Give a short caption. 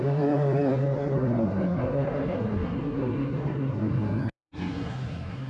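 Nissan 350Z's 3.5-litre V6 engine and exhaust running under way.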